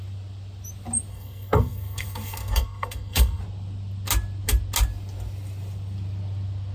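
A string of sharp clicks and knocks, about seven spread over a few seconds, from a Barnett Hyper Raptor crossbow being handled at the rail and stock, over a steady low hum.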